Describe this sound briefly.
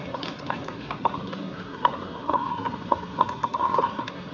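Water pouring and dripping.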